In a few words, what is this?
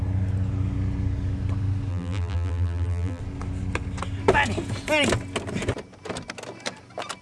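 motor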